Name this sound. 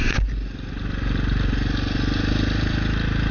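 ATV engine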